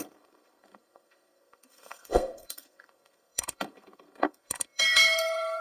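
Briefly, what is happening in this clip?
A long metal stirring spoon knocking against a tall drinking glass: a few soft knocks and a thud.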